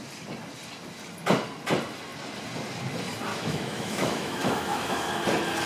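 JR West 225 series electric train pulling into a platform and braking. About a second in come two sharp clacks of its wheels over a rail joint, then a run of lighter clicks as the following wheels cross it. A steady whine builds over the rolling noise in the second half.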